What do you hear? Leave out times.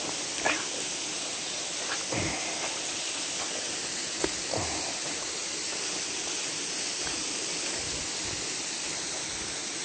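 Steady rushing hiss of creek water running over rocks and riffles, with a few short knocks scattered through it.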